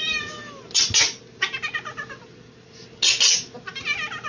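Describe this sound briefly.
Domestic cats meowing.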